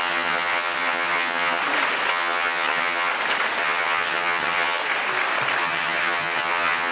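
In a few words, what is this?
applause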